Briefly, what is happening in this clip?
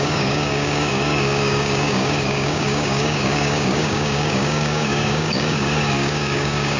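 Small engine of a CY80 foldable rotary tiller running steadily under load while its 8-blade rotor churns uncultivated soil.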